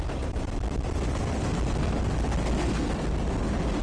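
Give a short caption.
Freight train cars rolling past close by: steel wheels rumbling on the rails, with repeated clacks over rail joints.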